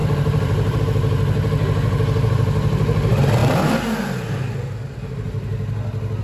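Kawasaki Ninja 650's parallel-twin engine idling steadily, with one short blip of the throttle about halfway through that rises and falls back to idle.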